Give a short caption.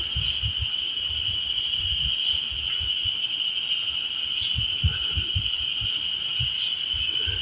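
Tropical forest insects droning steadily in several high pitches at once, with wind rumbling on the microphone now and then.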